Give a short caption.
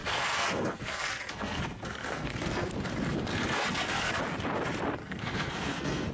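Wind rushing over the microphone of a skier's helmet or chest camera during a fast descent, with skis hissing and scraping over packed snow.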